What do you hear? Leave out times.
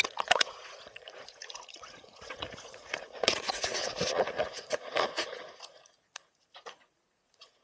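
Sea water sloshing and gurgling close to the microphone.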